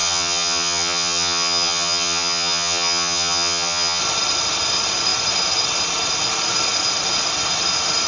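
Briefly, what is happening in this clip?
Dynamax 127 mm electric ducted fan, driven by a TP-5850 700 kV brushless motor, running at high power at about 27,000 rpm with a loud, steady whine.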